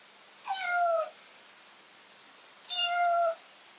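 A young tabby kitten meowing twice, about two seconds apart. The calls are short, high and fairly quiet; the first dips slightly in pitch and the second holds steady.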